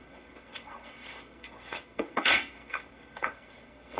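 Close-up eating sounds: a mouthful of ramen noodles being chewed with wet mouth clicks and smacks, and one sharp, louder smack about two and a half seconds in.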